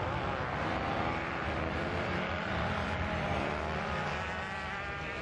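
Several motocross bikes' engines revving together on a sand course, the pitches rising and falling as the riders throttle up the dunes.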